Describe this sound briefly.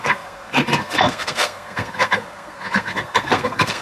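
Hand chisel paring end grain off the top of a wooden bench leg: repeated scraping strokes in clusters, with sharp clicks in between.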